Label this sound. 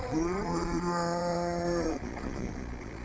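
slowed voice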